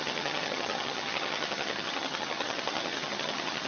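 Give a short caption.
Two CH-47 Chinook tandem-rotor helicopters hovering close by: steady, dense rotor and engine noise with a steady high whine.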